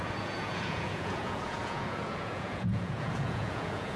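Steady background hum of a shopping-mall concourse, with one brief low sound about three seconds in.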